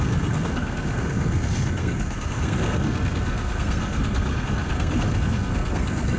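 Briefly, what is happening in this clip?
Small outboard motor on an inflatable dinghy running steadily at low trolling speed.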